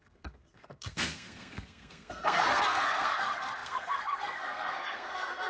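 A sharp bang about half a second in, then loud laughter starting about two seconds in and carrying on steadily.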